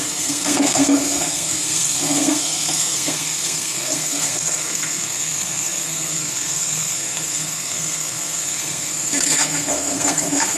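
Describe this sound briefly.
Metal spatula scraping and turning drumstick masala around a kadai, with irregular knocks and scrapes against the pan over a steady, high sizzle: the masala being dry-roasted on a low flame.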